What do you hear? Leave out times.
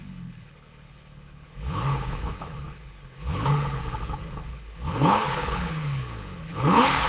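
Porsche 991 flat-six engine through a Techart sports exhaust with its exhaust valves closed, standing still.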